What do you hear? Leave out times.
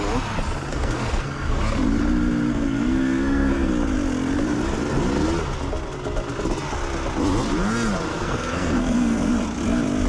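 Enduro dirt bike engines revving up and down on a rocky forest trail climb, the pitch rising and falling repeatedly with the throttle, over a steady low rumble.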